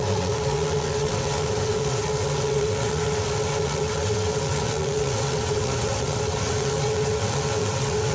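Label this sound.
machinery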